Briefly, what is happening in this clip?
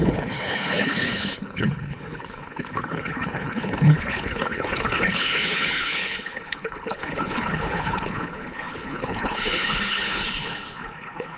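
Scuba regulator breathing heard underwater through a GoPro housing.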